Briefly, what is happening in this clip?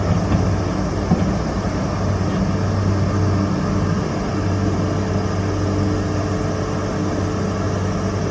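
Steady low drone of heavy diesel machinery heard across the water: the work boat and its Hitachi EX1100 excavator running at a constant pitch, with a couple of faint knocks.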